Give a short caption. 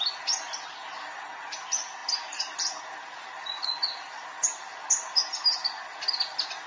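Young male sunbird (kolibri ninja) singing: a nearly continuous run of quick, high, thin chirps and short twittering phrases with brief pauses between bursts.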